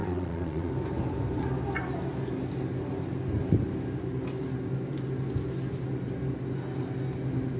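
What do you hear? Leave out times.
A steady low mechanical hum.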